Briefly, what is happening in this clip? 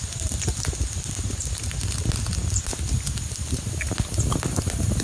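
Small fire of dry twigs and sticks crackling, with irregular sharp pops.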